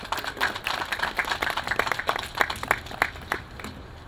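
Audience applauding: many hands clapping, thinning to scattered claps near the end.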